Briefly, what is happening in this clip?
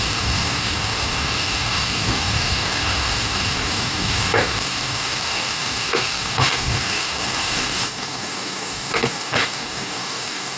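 Hot oil sizzling steadily in a frying pan as dollops of pumpkin fritter batter are dropped in to fry. Short, sharp clicks come now and then.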